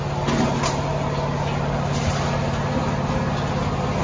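A steady, low mechanical hum from a running motor, holding an even level throughout.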